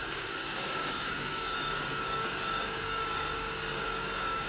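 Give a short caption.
Hoover ONEPWR Evolve Pet cordless upright vacuum running on its multi-surface setting with the brush roll spinning, picking up rice, oats and fine debris from a bare floor.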